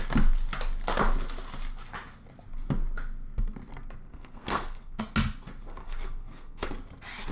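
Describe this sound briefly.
A sealed box of hockey cards being unwrapped and opened by hand, its metal tin sliding out of the cardboard box, with irregular scraping and knocks.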